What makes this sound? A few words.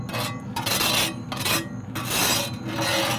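spatula scraping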